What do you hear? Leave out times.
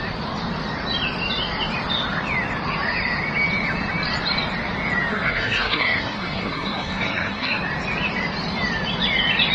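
Steady rush of a waterfall, with small birds chirping and twittering over it in quick short calls throughout.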